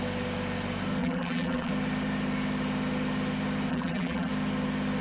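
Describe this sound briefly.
Kubota BX23s compact tractor's three-cylinder diesel running steadily.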